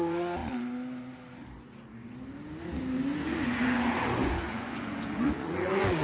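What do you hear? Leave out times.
Supercars accelerating hard past one after another, among them a LaFerrari and a McLaren: each engine's pitch climbs and drops back through quick gear changes, several times over.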